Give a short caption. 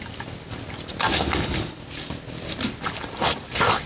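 Asian elephants at a mud wallow, their trunks working in the muddy water: irregular wet slaps and splashes, a dozen or so, spread unevenly over a low steady background.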